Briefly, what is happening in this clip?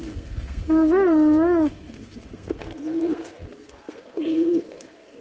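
Domestic pigeons cooing: a run of low, wavering coos that rise and fall in pitch.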